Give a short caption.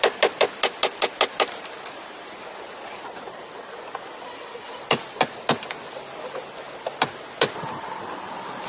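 Hand-tool work.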